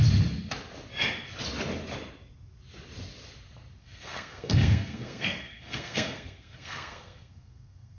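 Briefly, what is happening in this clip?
Bare feet stamping on a wooden floor as a karateka shifts and plants his horse stance through the Tekki Sandan kata.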